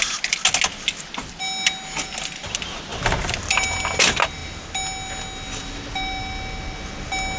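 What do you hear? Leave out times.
Small fishing tackle clattering and rattling in a box as the soft-plastic lure is changed.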